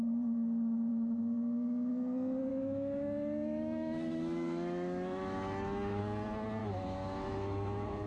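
Suzuki race sportbike's engine at full throttle, heard from on board: its pitch climbs steadily as the bike accelerates, with a quick dip for an upshift about seven seconds in. Wind rush on the microphone grows as speed builds.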